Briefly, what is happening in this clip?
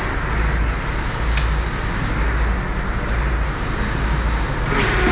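Skyjack SJIII-6832 electric scissor lift being driven.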